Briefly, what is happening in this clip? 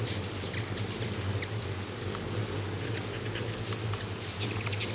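A swarm of hummingbirds at feeders: wings whirring as birds zip close past one after another, a sound likened to light sabres, with many short high-pitched chirps scattered throughout.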